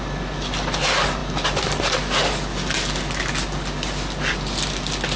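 Soft, irregular rustling and crinkling of a rolled diamond-painting canvas and its wrapping being handled and unrolled.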